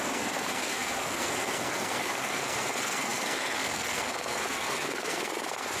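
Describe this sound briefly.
CMV-22B Osprey tiltrotor running at high power on its twin turboshaft engines and proprotors as it lifts off from a carrier deck.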